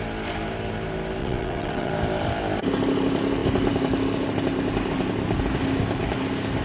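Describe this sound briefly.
An engine running steadily.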